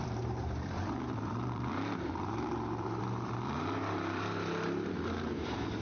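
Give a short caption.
Monster truck engine revving hard over and over.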